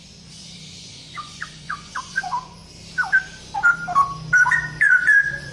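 Male straw-headed bulbul (cucak rowo) singing: from about a second in, a run of short, clear whistled notes falling in pitch, growing louder and quicker into a rich, loud phrase that ends on a held note.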